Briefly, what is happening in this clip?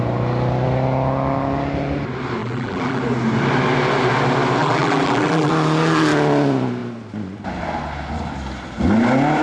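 Rally cars going flat out on a gravel stage in several separate passes, among them a Subaru Impreza and a Ford Escort Mk2. Each engine revs hard, drops at the gear changes and climbs again as the car accelerates by.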